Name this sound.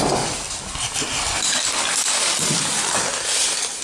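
knocks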